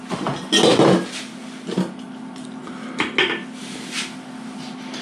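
A few light metallic clinks and knocks, the loudest about a second in, over a faint steady hum.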